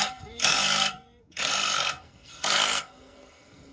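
Cordless drill-driver run in four short bursts about a second apart, its motor whining as the bit drives a screw into a panel.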